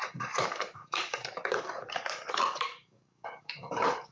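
Makeup products and packaging being handled and rummaged through: a run of short clicks, knocks and crinkly rustles. It stops about three seconds in, and a last handful comes near the end.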